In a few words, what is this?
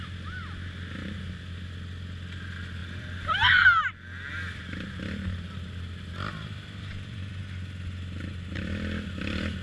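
ATV engine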